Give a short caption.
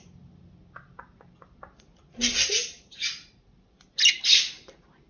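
Budgerigars squawking and chirping.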